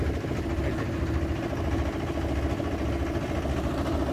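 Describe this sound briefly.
Small engine in a wooden boat running steadily at a constant speed.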